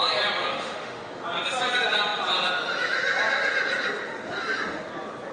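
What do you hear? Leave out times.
Horse whinnying in a sale ring.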